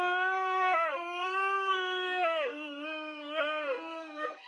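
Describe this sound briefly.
Siberian husky howling: a long pitched howl that slides up to start.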